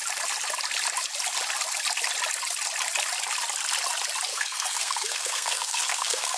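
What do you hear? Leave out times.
Running water trickling steadily.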